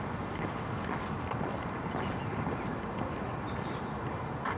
Soundscapes > Urban
A recording at a park in Lichfield city centre using Roland CS-10EMs and a zoom H6 Studio.
ambience, field-recording, lichfield, park